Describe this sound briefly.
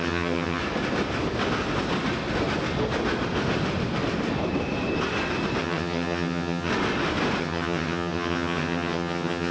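Freight train cars passing close by: tank cars and covered hoppers rolling steadily on steel wheels, with a continuous rumble and the clickety-clack of wheels over rail joints.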